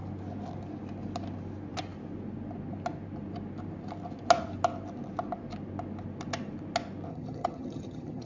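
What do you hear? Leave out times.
Screwdriver turning out the screws of a plastic wall light-switch plate: irregular small clicks and scrapes of metal on the screw heads and plastic, over a faint steady hum.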